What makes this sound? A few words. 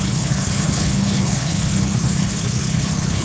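engine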